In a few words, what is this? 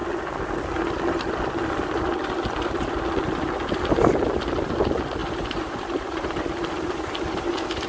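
machine hum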